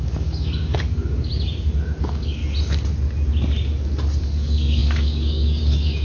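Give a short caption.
Footsteps on a rocky dirt forest trail, with birds chirping in short calls and one longer warbling call. A low steady rumble on the microphone runs underneath.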